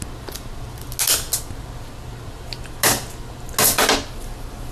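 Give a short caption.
Kitchen shears cutting through a cooked king crab leg's shell: a handful of sharp cracks and snaps.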